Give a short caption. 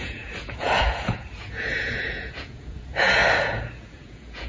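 A woman breathing heavily to catch her breath after carrying a heavy box.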